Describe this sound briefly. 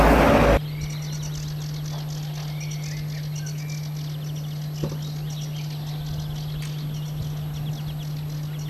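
A car approaches on an open road, its engine and tyre noise growing louder.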